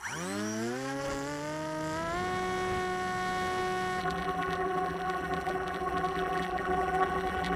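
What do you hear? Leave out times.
Electric motor and propeller of a Mini Arrow RC flying wing, heard up close from a camera mounted on the plane.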